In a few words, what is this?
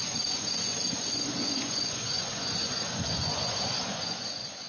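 insects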